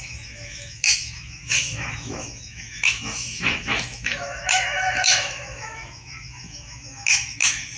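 A few sharp clicks and taps from a small plastic bottle being handled, spread irregularly over several seconds, with two close together near the end.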